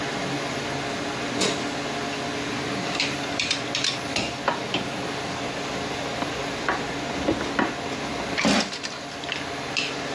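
Pliers and a steel accumulator piston clinking and tapping against the aluminium case of a Ford 4F50N automatic transmission as the piston is worked out of its bore: scattered sharp metal clicks, with a louder clank about eight and a half seconds in, over a steady background hum.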